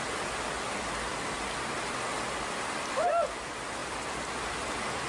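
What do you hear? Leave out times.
Steady rain falling on pond water, an even hiss.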